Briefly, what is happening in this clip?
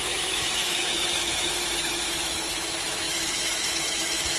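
The 3.6-litre V6 of a 2010 Chevy Traverse idling steadily, running after a new oil pressure sensor has been fitted and being checked for leaks.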